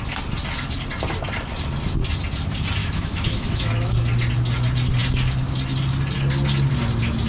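Seasoning shaken from a shaker container onto raw fish fillets in a foil pan: a light, patchy patter of small ticks, with one sharp knock about one and a half seconds in. A low steady hum comes in about halfway through and shifts higher near the end.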